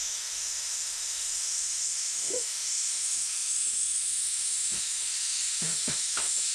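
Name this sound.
cooking hiss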